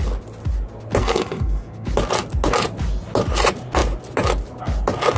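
Masonry trowel scraping and tapping as wet cement mortar is pressed and smoothed onto the side of a vase form: a series of short, sharp scrapes and clicks, about two a second.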